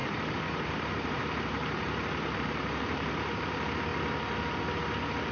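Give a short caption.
A 2007 Peterbilt 357 crane truck's 15-litre six-cylinder diesel engine idling steadily, with a steady high whine running along with it.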